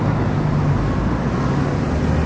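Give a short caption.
Steady hum of city street traffic.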